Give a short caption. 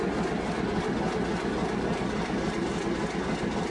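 Mirrlees U-type stationary diesel engine running steadily, a loud continuous rapid firing clatter.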